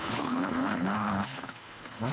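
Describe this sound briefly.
Small dirt bike engines running and revving, their pitch rising and falling again and again as the bikes speed up and slow down, at times two bikes heard together.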